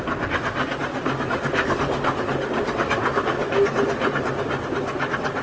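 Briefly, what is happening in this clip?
NG/G16 Garratt steam locomotive working hard up the grade, its exhaust beating fast and steady and growing louder as the train draws nearer.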